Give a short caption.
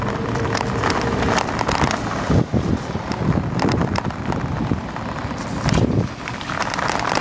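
Wind buffeting the microphone of a handlebar-mounted camera on a moving bicycle, with road noise and frequent small knocks and rattles.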